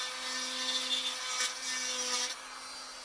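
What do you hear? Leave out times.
Dremel 400 XPR rotary tool running with a steady whine.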